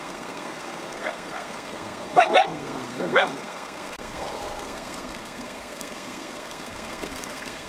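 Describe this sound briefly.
Steady rush of a shallow river running over stones.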